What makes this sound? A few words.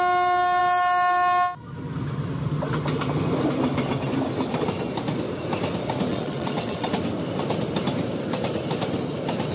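freight train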